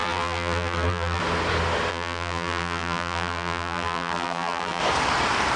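A car engine running steadily with a low hum, over faint road noise; the hum fades out about four seconds in.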